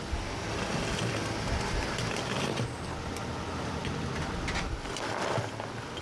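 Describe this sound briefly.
Pickup truck's engine running at low speed as its tyre rolls over gravel onto a board pressed against a small garden-tractor tyre to break the bead, with gravel crunching and several sharp clicks and cracks from the board and tyre.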